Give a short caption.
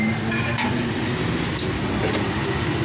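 Busy roadside food-stall ambience: steady traffic noise and unintelligible background voices, with frequent clinks and knocks of steel ladles, spoons and plates.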